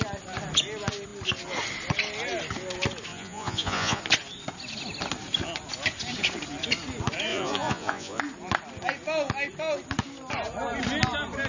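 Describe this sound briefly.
A basketball bouncing and being dribbled on an outdoor hard court: repeated short sharp thuds at irregular intervals, over the voices of players calling out across the court.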